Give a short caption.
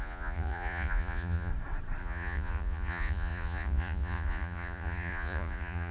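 Waterfowl honking, many short wavering calls one after another, over a steady low rumble.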